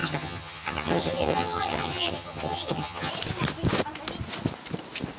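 Indistinct voices, with frequent knocks and rustling close to the microphone.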